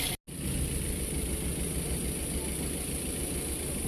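Daihatsu Gran Max engine idling steadily while it misfires on cylinder 4, whose ignition coil has failed. The sound cuts out completely for a moment about half a second in.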